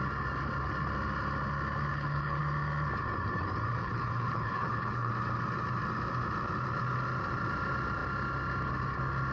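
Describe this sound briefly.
Zontes T350 motorcycle's single-cylinder engine running while riding along at road speed, its pitch shifting a few times, mixed with wind noise on the microphone.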